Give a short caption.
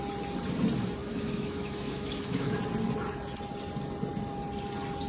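Kitchen tap running into a bowl of raw chicken pieces as they are washed by hand, water splashing steadily, with a steady hum underneath.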